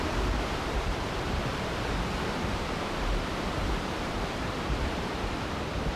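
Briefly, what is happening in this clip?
The glacial Aare river rushing through a narrow limestone gorge: a steady, unbroken noise of fast water, with occasional low thumps.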